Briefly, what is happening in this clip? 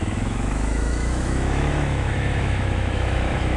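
Dirt bike's engine running steadily as it is ridden, loud and heavy in the low end.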